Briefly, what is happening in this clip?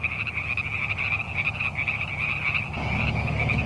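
A faint, dense chorus of frogs calling without pause.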